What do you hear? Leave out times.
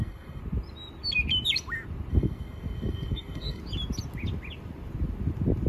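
Wind buffeting the microphone in uneven gusts.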